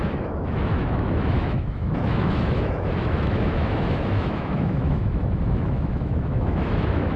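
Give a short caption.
Wind buffeting a helmet-mounted action camera's microphone on a fast downhill mountain-bike run, mixed with the rumble of tyres over dry, packed dirt trail.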